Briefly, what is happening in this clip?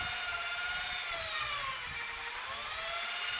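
Handheld electric drill with a rod bit stirring a bucket of homemade liquid dish soap, its motor whining steadily.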